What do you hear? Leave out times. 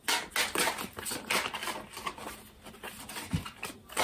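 A deck of tarot cards shuffled by hand.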